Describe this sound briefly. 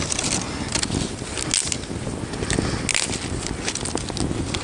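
Dry twigs being handled and snapped by hand for a small campfire.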